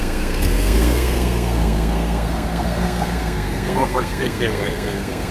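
A motor vehicle passing on the road: a low engine rumble that swells about half a second in and fades over the next couple of seconds. Faint voices can be heard in the background.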